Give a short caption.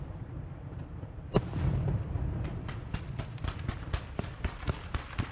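Fireworks going off: a loud bang.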